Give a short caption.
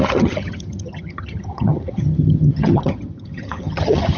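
Water splashing as a hooked trout is played to the bank and scooped into a landing net.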